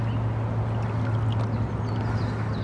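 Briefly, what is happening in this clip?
Lake water sloshing and trickling around a wading angler handling a common carp at the surface, with small birds chirping throughout.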